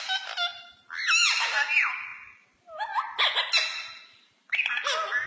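Indian ringneck parakeets chattering back and forth in four short bouts of squeaky, pitch-gliding calls and mimicked talk, with brief pauses between them.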